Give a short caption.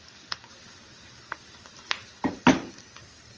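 Onion slices frying in hot oil in a pan.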